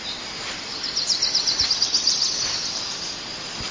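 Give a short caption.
Meadow insects, crickets or grasshoppers, making a steady high trill.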